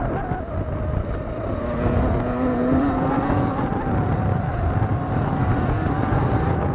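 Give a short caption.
2001 Honda CR125R two-stroke single-cylinder engine revving up again and again under acceleration.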